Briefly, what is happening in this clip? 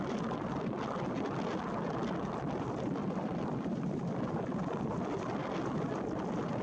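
Loud, steady wind noise on a camera's built-in microphone with no foam windscreen, masking the other sounds.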